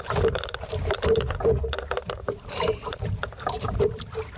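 Choppy sea water slapping and knocking against the hull of a small outrigger fishing boat, irregular sharp knocks over a steady wash.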